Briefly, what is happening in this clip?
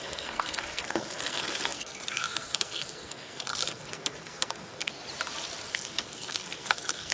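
Handheld shower head spraying water over plastic vacuum-cleaner parts into a plastic bucket: a steady hiss and splash, with small knocks now and then as the parts are handled.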